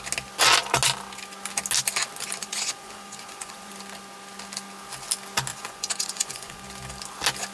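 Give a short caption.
Hand leatherwork: scattered small clicks and metallic clinks of saddle needles and small tongs, with thread drawn through the stitched leather edge, over a faint steady hum.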